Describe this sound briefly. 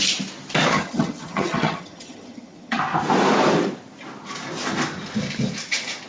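A small dog giving a few short, sharp barks.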